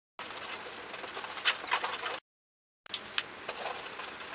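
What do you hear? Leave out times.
Coloured pencil scribbling fast on a bare wood panel: a dense scratching with many small sharp strokes.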